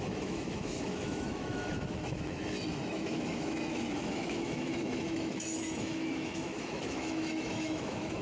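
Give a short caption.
Wooden-bodied passenger carriages of a heritage steam train rolling past close by, their wheels clattering and rumbling on the rails.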